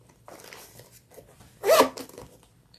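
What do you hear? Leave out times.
Rustling, scraping and light knocks of small items and zippered pouches being packed back into a handbag, in a few short bursts with quiet between them.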